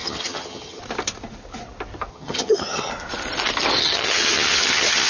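Frost-stiffened fabric windshield snow cover being pulled off a car, rustling and crackling as ice and snow slide off it. It grows louder and steadier for the last couple of seconds, with a single short sharp sound about halfway through.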